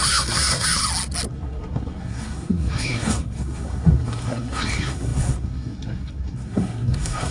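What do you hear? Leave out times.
Spinning reel being cranked while a hooked striped bass pulls against the bent rod.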